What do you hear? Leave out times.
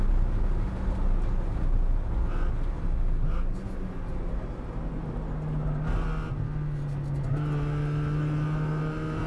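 Spec Miata's 1.8-litre four-cylinder engine, heard from inside the cabin.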